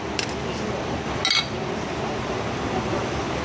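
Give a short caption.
Kitchen utensils and dishes clinking against ceramic bowls and steel.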